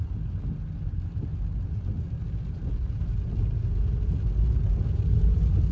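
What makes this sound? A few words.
car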